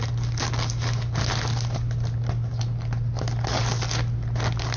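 Plastic poly mailer bag crinkling and tearing as it is pulled open by hand, a dense run of irregular crackles, with a steady low hum underneath.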